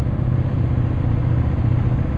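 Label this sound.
motorcycle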